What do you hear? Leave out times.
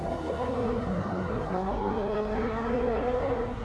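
Honda CBR1000RR-R Fireblade SP's inline-four engine, breathing through an SC Project exhaust with the catalytic converter deleted, running hard through a series of bends. The revs rise and fall with the throttle, with several sudden drops in pitch at gear changes.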